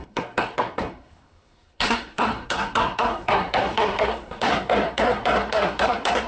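Hammer tapping a wooden strip down onto a glue-coated beam edge of an old wooden bench to seat it: four quick taps, a short pause, then a steady run of taps about four a second.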